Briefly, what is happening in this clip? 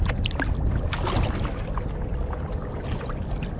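Double-bladed kayak paddle dipping into the water in repeated strokes, with splashes and drips, over a steady rumble of wind on the microphone.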